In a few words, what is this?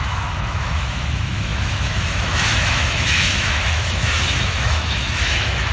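jet airliner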